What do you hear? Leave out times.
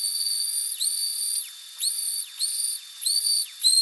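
Large stationary belt sander shaping a foam body.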